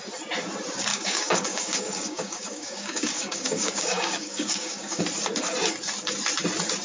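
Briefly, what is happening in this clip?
Plastic 3x3 speed cube being turned rapidly by hand: a run of irregular clicks and clacks as its layers snap round, with the odd louder knock. The cube is catching a little rather than turning smoothly.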